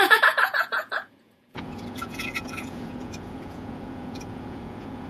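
A woman's brief wordless vocal sound, then after a short pause a steady low hum with background hiss.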